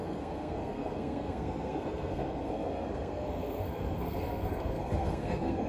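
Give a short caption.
Interior running noise of an MBTA Orange Line Hawker Siddeley 01200-series subway car under way.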